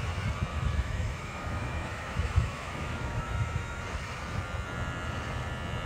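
Electric hair clippers buzzing steadily as they shave hair off a man's head.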